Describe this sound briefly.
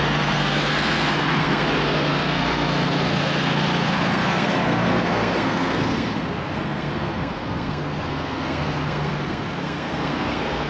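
Road traffic on a village street: cars passing, their tyre and engine noise swelling and fading in turn.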